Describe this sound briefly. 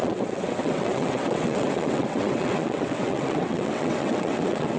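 Motorcycles riding in a group: a steady rush of wind on the microphone over the running engines, heard from a camera on a moving motorcycle.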